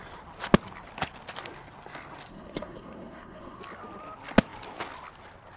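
A whole cabbage slammed down onto hard dirt, two sharp thuds about four seconds apart as it is split open, with a few lighter knocks between them. A faint poultry call sounds between the two thuds.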